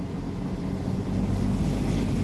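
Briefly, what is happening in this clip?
Iveco Stralis side-loading garbage truck working at the kerb: its hydraulic bin-lifting arm runs with a steady high whine, while the engine revs up in rising pitch as the arm lifts and tips a bin, with a few sharp clunks.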